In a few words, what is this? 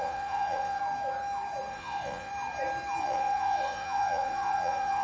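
siren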